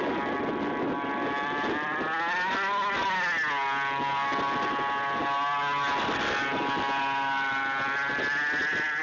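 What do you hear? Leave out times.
The 29cc two-stroke engine of a 1/5-scale RC gas baja buggy running hard, its pitch rising and falling several times as the throttle is opened and closed while it drives.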